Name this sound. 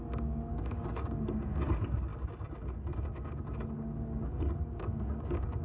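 excavator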